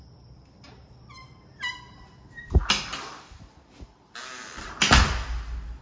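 An interior door with a knob latch being opened: a brief squeak, then a sharp click about two and a half seconds in and a second knock about two seconds later, each followed by a short brushing rush.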